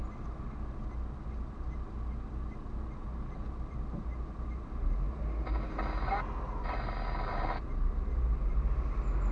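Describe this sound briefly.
Steady low rumble of an idling car and surrounding traffic heard from inside the car's cabin, with a voice speaking faintly at a couple of points.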